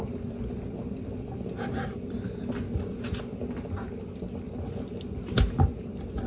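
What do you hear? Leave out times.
Kitchen knife slicing raw chicken breast into strips on a plastic cutting board: short runs of back-and-forth sawing strokes with pauses between, and now and then a sharp tap of the blade on the board.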